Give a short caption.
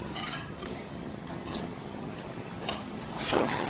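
Cutlery and dishes clinking at a meal table: scattered sharp clicks and taps.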